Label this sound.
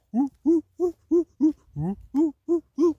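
man's voice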